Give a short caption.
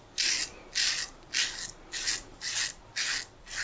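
Romer 7 S1 hybrid double-edge safety razor with a Bic Chrome Platinum blade, open-comb side, cutting two days' stubble through lather.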